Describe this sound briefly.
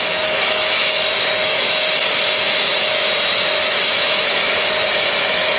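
Lockheed C-5 Galaxy's four turbofan engines running at taxi power.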